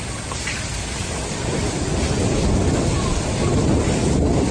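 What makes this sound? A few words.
thunder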